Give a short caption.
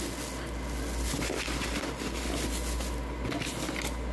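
Clear plastic packaging crinkling and rustling in irregular bursts as wireless headphones are unwrapped and handled, with small knocks of the headset, over a steady low hum.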